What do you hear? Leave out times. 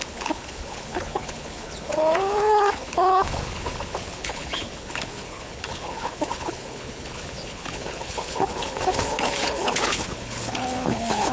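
Domestic hens clucking in the background, in two spells.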